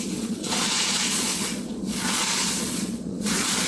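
Dry, crunchy sun-dried shiso leaves being crumbled by hand into a plastic bowl: a crisp crackling rustle that comes in a few swells as the hands squeeze.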